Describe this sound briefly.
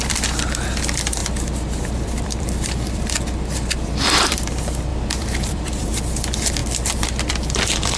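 A steady low engine hum under a run of small clicks, scrapes and crinkles from a spoon, a glass French press and a coffee bag being handled.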